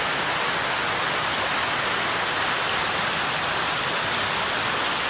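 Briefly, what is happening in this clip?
Small mountain stream rushing over rocks, a steady even rush of water.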